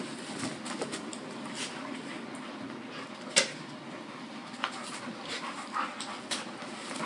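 Two dogs play-fighting: scuffling and breathing with short dog vocal noises, and a few sharp clicks, the loudest a little past halfway.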